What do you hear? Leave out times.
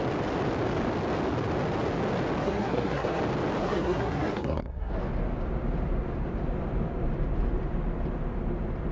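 Wind and road noise of a car driving at speed on a highway, a loud, rushing noise at the side window.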